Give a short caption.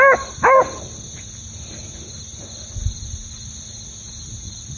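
Beagles baying while running a track: a few single bays.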